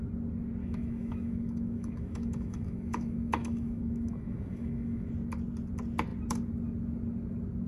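Keys being typed on a MacBook Pro laptop keyboard, a scattering of light, irregular clicks over a steady low hum.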